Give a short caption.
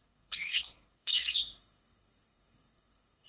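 A female European goldfinch calling in breeding condition.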